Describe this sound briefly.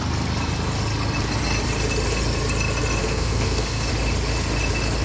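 Vehicle engine and tyre noise heard from inside the cab while driving steadily along a concrete road, a low continuous rumble with a thin steady high tone running through it.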